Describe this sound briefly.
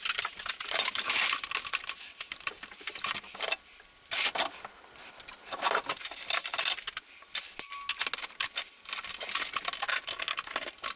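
Bar clamps being handled and screwed down: scattered clicks, rattles and knocks of the metal clamp hardware.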